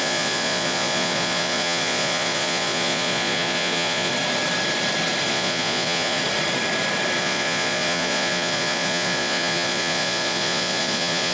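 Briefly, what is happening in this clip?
Mitsubishi F-2's single F110 turbofan running steadily at ground idle during an engine run-up: an even, loud rush with a steady high-pitched whine over it, unchanging throughout.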